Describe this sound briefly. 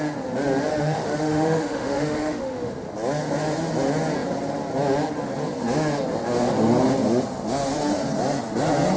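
Several motoball motorcycles revving their engines at once, the overlapping engine notes rising and falling in short, repeated blips as the riders jostle in a tight scrum.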